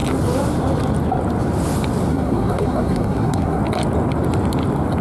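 Several cats eating from small plastic trays: irregular soft clicks and smacks of chewing, over a steady low rumble.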